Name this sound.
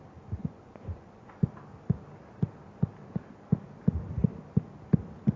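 thumps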